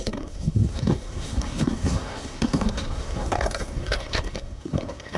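Plastic ice-fishing box being opened and gear rummaged through inside it: an irregular run of clicks, knocks and rustles.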